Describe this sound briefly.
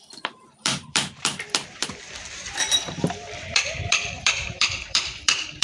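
Wooden knocks in short bunches.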